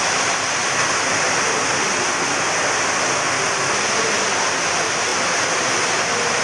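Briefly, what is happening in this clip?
Loud, steady rushing noise, even and unbroken, like a constant roar of rushing water or static.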